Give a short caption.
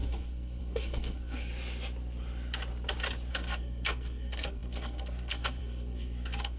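Computer keyboard keys clicking and clattering in irregular clusters as a dog paws at them, over a steady low hum.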